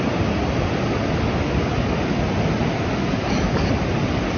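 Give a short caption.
Ocean surf breaking on a sandy beach: a steady, even rush of noise.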